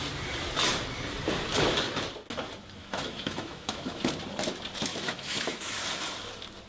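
Two sharp knocks about a second apart, then a run of soft, irregular taps: a man's footsteps and handling sounds on a hard floor in a small room, which die away over the last two seconds.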